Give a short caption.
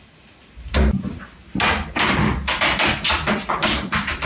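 Cat pawing and batting at a thin stream of tap water in a bathtub.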